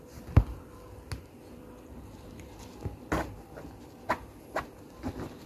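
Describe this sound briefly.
Kittens playing at a hoodie drawstring on a person's lap: faint scattered taps, scuffs and rustles of paws and claws on fabric.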